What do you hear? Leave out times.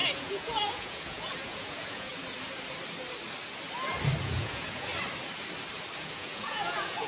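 Steady rushing of Annandale Waterfall.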